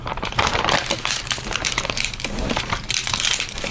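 Clear plastic bag crinkling and rustling as it is tipped and handled to empty seasoned small sea snails onto a plate.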